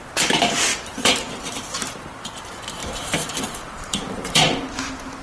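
Metal grilling tool clinking and knocking against the Weber kettle's steel cooking grate while apple wood smoking chunks are handled over the coals. A handful of separate knocks, with the sharpest about four and a half seconds in.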